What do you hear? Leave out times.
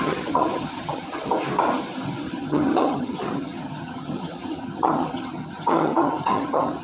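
Metal ladle clanging and scraping in a steel wok, irregular strikes with a short ring, over a steady background hiss.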